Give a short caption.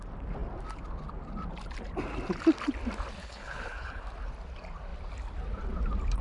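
Wind buffeting the microphone, with water sloshing and splashing around legs wading in shallow lake water.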